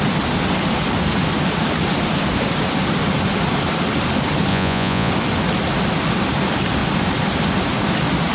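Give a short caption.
Small mountain stream rushing steadily over rocks.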